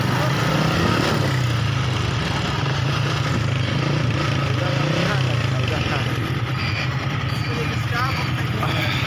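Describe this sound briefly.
A vehicle engine running steadily as a continuous low hum, mixed with the voices of a crowd.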